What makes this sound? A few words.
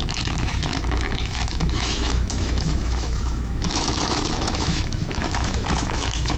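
card sleeve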